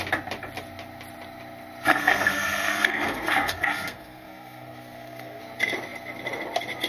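Load Master Legacy rear-loader garbage truck's hopper working over the running truck, with a steady low hum. Trash and the packer mechanism clatter loudly twice, about one and a half seconds in and again from about five and a half seconds in.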